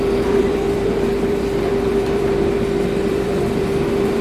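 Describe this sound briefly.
Electric motor of a homemade sanding machine running, with a steady hum as it spins a wooden disc.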